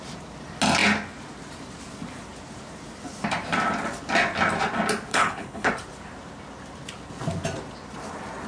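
Knocks and clatter on a tabletop as scissors and a ribbon spool are handled: one loud thump about a second in, rustling with several sharp clicks midway, and a softer knock near the end.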